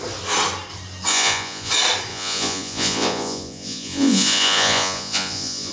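A weightlifter's hard, forceful breathing during a heavy barbell bench press: a string of short, sharp breaths about once a second, then a longer breath with a short grunt about four seconds in.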